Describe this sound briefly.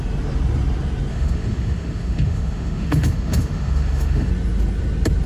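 Car engine running at low speed, heard from inside the cabin as a steady low rumble.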